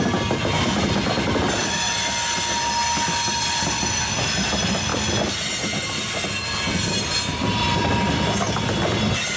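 CSX freight train rolling past at close range, its wheels clattering steadily over the rail joints, with a thin steady squeal from the wheels.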